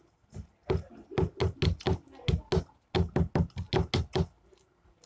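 Metal spoon knocking against a ceramic bowl as halwa is stirred and scooped: a quick run of about fifteen knocks, roughly four a second, stopping about a second before the end.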